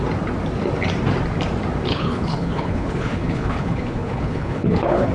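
A man chewing a crispy fried vegetable egg roll with his mouth closed: soft crunches and small mouth clicks, with one short, louder sound about four and a half seconds in.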